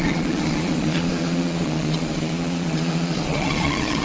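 A small boat's motor running with a steady, even hum.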